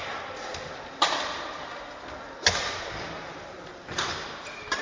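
Badminton rackets striking a shuttlecock in a rally: three sharp smacks about a second and a half apart, each ringing on in the reverberant sports hall, with a fainter knock near the end.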